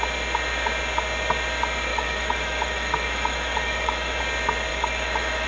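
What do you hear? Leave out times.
Seagate ST-251-1 MFM hard drive under a benchmark.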